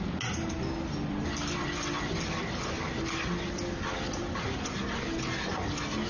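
Flat spatula stirring and scraping roasted ragi flour into hot jaggery syrup in a nonstick pan: a steady run of short scrapes and taps, with faint brief tones between them.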